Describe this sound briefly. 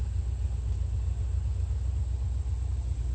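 1981 Chevy C10 pickup's engine idling: a steady low rumble with an even, fast pulse.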